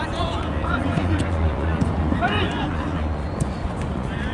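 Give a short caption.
Players shouting to each other during an amateur eight-a-side football match, over a background of crowd chatter and a low steady hum.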